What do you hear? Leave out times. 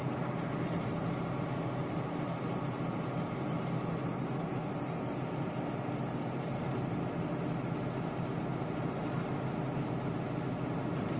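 Steady engine drone and tyre-on-asphalt road noise heard from inside a moving vehicle on a highway.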